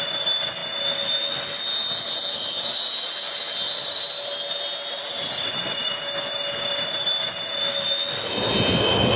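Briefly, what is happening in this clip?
Sukhoi Su-33 jet engines: first a whine of several high steady tones over a lower hum.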